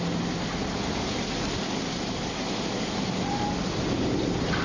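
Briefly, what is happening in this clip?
Beam trawler at sea: a steady engine drone under a rushing, hissing water noise.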